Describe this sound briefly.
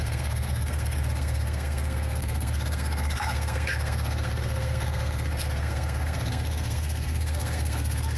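Diesel engines of a Case 580 Super L backhoe loader and a small tandem road roller running steadily with a deep, even rumble, a few short knocks over it.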